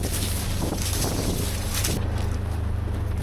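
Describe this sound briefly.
Utility side-by-side (Ranger UTV) engine running steadily as it drives slowly over a harvested corn field.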